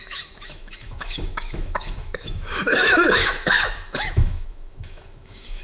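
A man laughing in a series of short bursts, with a louder, higher-pitched stretch about two and a half seconds in.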